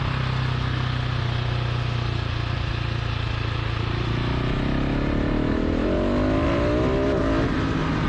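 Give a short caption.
KTM 690 SMC R's single-cylinder four-stroke engine through a full LeoVince exhaust, ridden hard along a winding road. Its pitch climbs steeply several times under acceleration and drops back between, as the rider opens the throttle out of bends and rolls off for the next.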